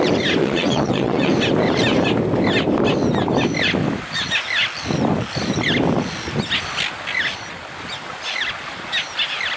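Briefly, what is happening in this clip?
A flock of terns calling, many short calls overlapping throughout.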